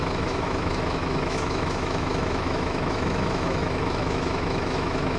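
A heavy vehicle engine idling, a constant drone with a steady low hum.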